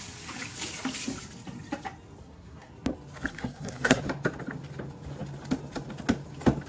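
Tap water running into a stainless steel sink over a clear plastic fridge drawer. From about two and a half seconds in, a sponge scrubs the wet plastic drawer, with sharp knocks and clatters of plastic against the sink.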